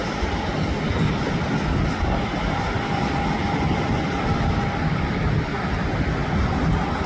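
Distant Southwest Boeing 737 airliner's jet engines rumbling during its landing roll, with a faint steady whine coming in about three seconds in.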